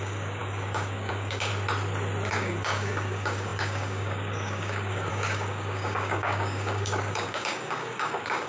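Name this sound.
spoon and bowl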